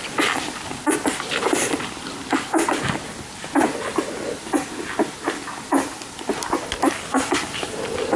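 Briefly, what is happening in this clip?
Newborn rough collie puppies suckling at their mother's teats.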